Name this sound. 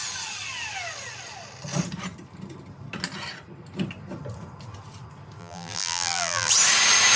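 angle grinder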